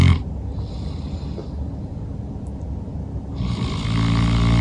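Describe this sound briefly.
St. Bernard snoring loudly in deep sleep.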